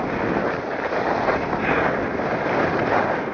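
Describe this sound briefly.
Skis scraping and hissing over packed, bumpy snow during a downhill run, swelling and easing with each turn, with wind buffeting the microphone.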